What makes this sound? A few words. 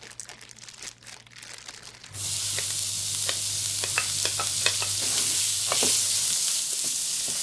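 frying pan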